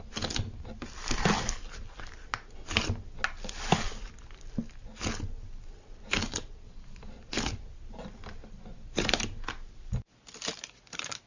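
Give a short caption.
Pink slime with small foam beads being kneaded, stretched and pressed by hand: a dense run of crackles, sticky pops and squelches.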